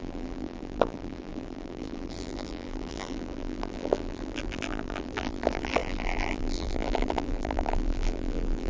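Scratching and rustling of a smartwatch being handled and pulled out of its cardboard box insert, with two sharp clicks, about a second and about three and a half seconds in, and the rustling getting busier in the second half.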